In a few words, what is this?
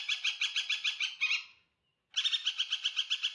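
woodpecker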